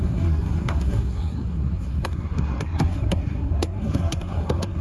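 A large knife working on a big fish on a wooden chopping block: a string of sharp, irregular clicks and taps over a steady low background rumble.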